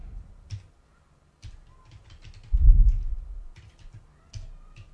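Computer keyboard typing: scattered, irregular key clicks. A louder dull thump comes about three seconds in.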